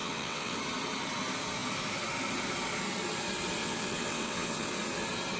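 Wyze robot vacuum running across a wood floor: a steady, even whooshing hiss from its suction fan and brushes.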